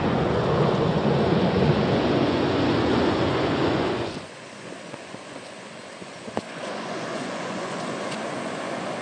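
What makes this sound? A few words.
river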